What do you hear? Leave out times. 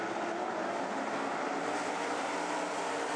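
A pack of dirt-track pure stock cars racing, their engines running together in one continuous roar.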